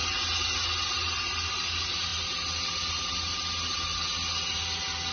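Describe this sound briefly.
Mazak QTN-200MY-II CNC turning center running.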